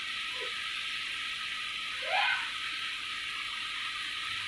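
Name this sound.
frying onions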